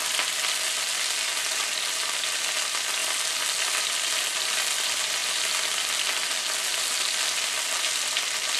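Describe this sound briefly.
Strip steaks searing in a very hot cast iron skillet (about 500 degrees), a steady loud sizzle of fat and juices frying.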